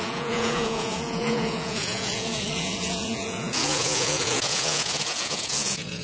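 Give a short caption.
Petrol line trimmer engine running steadily with a buzzing hum.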